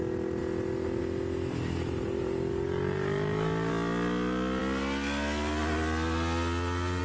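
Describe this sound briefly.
Yamaha MT-03's 321 cc parallel-twin engine through an SC-Project full exhaust, under way.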